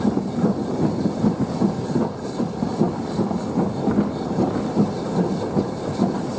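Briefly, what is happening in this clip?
BR Standard 4MT 2-6-4T tank engine's two-cylinder exhaust beating in a steady, regular rhythm over a constant hiss of steam, heard from the footplate as the locomotive works uphill.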